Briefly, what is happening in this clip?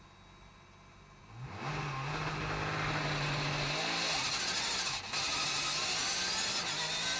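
Porsche 991 GT3 Cup racing car's naturally aspirated flat-six idling.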